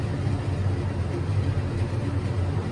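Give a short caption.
Kitchen range hood exhaust fan running with a steady low hum.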